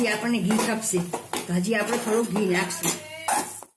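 A metal spoon scraping and knocking against a metal pan while stirring coarse flour roasting in ghee. It makes a busy run of clicks and scrapes that cuts off abruptly just before the end.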